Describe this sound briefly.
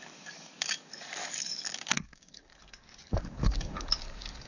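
Clear slime loaded with plastic beads, shell charms and glitter being lifted and squished by hand in a plastic tub.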